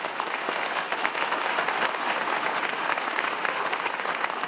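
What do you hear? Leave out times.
A large seated audience applauding.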